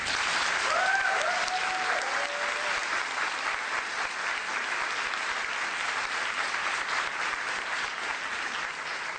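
Audience applauding, starting right away and going on evenly, with a brief whoop from someone in the crowd about half a second in; the clapping tapers slightly near the end.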